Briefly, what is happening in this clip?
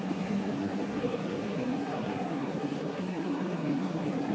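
Samsung front-loading washing machine running, its drum spinning with a steady motor hum.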